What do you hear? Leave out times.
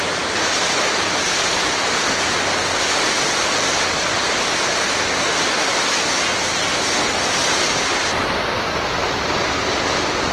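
Steady wind rushing over the camcorder microphone on the deck of a moving boat, mixed with the wash of water along the hull.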